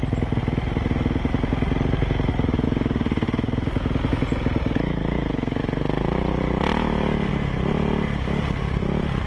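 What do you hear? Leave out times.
KTM 450 SX dirt bike's four-stroke single-cylinder engine running hard along a trail, heard close up from the rider's helmet, its pitch swinging up and down with the throttle in the later part.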